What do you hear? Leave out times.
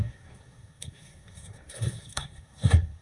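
A few short knocks and thumps.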